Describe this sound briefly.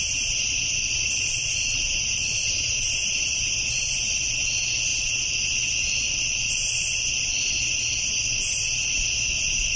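Insects chirping in a steady, unbroken trill, with a faint low rumble underneath.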